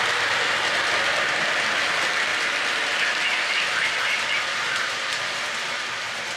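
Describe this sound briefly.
Lionel O-gauge Chessie EMD SD9 model diesel and its freight cars rolling on three-rail track: a steady whir of motor, gears and wheels with a light clickety-clack.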